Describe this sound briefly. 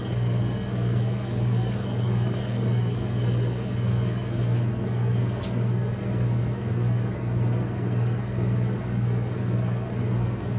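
Refrigeration unit of a rolled-ice-cream cold plate humming, a low drone that pulses evenly.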